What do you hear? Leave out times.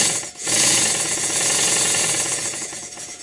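Stuart Double 10V twin-cylinder vertical model steam engine running on compressed air, giving rhythmic hissing exhaust beats.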